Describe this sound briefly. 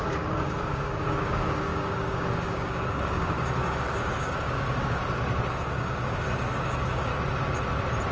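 A bus's diesel engine and road noise heard from inside the cabin, running steadily while the bus drives along a winding road.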